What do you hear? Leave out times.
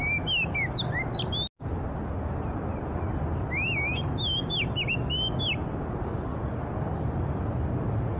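Oriental magpie-robin singing.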